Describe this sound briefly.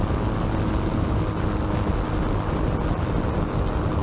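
Gyrocopter engine and pusher propeller running with wind rushing over the microphone.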